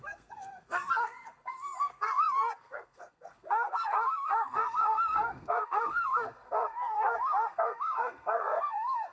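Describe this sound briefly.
A team of sled dogs barking and yelping excitedly, many rapid overlapping calls, typical of dogs eager to run.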